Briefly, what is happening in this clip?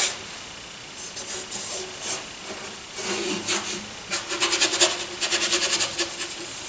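Paintbrush scrubbing oil paint onto a canvas, heard as scratchy strokes.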